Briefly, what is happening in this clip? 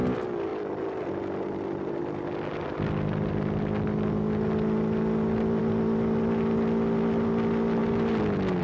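Motorcycle engine running at a steady pitch under way.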